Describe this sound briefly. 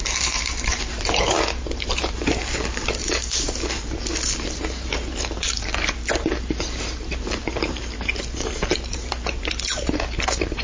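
Crunching and chewing as a person bites into crispy chicken wings glazed in peanut butter and jam. Irregular sharp crunches come throughout, with a few louder bites.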